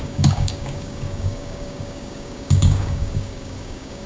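Computer mouse button clicks: a quick pair about half a second in and another pair near three seconds in, over a faint steady hum.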